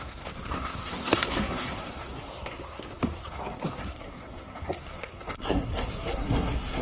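A gaffed tuna thrashing at the surface beside the boat: repeated splashing of churned water with sharp slaps and knocks.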